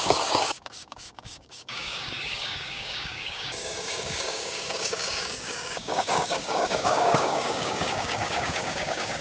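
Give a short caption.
Rubbing and scrubbing of a brush or cloth over car interior surfaces during steam cleaning, with a steamer's hiss.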